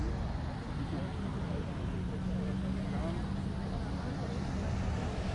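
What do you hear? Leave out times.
A large engine running steadily over a low rumble.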